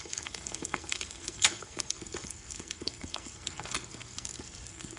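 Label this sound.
frying egg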